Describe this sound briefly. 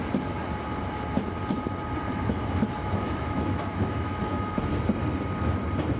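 Class 66 diesel locomotive's two-stroke V12 engine running as it hauls a container freight train past.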